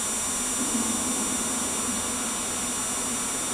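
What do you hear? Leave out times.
Steady hiss with a low hum and faint high-pitched whining tones, unchanging throughout, with no distinct sound event.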